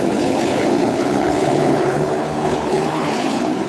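A pack of speedway motorcycles racing on a dirt oval, their single-cylinder engines running loud and steady together.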